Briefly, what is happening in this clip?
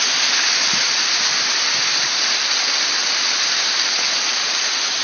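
Steady, loud rush of a waterfall splashing down a rock face.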